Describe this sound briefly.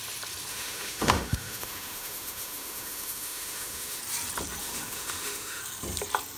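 Mutton pieces and ginger-garlic paste sizzling in hot oil in a metal pot, a steady frying hiss.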